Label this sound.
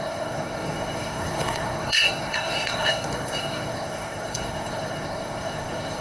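metal bracket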